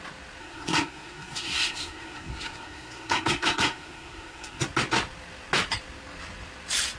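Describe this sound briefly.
Sharp metal knocks and taps on a steel workbench as metal parts are handled at the vise.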